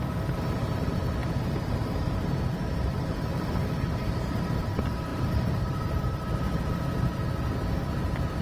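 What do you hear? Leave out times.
Helicopter heard on board in flight: a steady, loud low drone of rotor and engine with a constant high whine over it.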